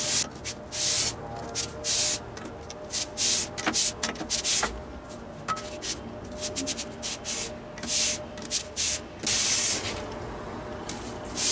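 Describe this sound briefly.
Cast-iron sole of a Stanley Bailey No. 7 hand plane being pushed back and forth on 220-grit sandpaper over glass, wetted with Windex.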